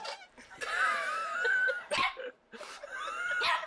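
A large whoopee cushion let out in long, wavering squealing fart noises, twice, broken by a few sharp barks from a small terrier.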